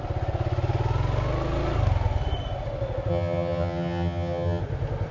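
Motorcycle engine running at low speed with a steady, rapid pulsing beat, its pitch rising and falling gently with the throttle.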